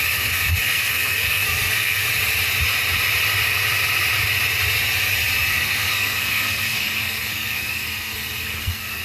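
Countertop electric blender running steadily as it blends juice, its level easing slightly in the last couple of seconds.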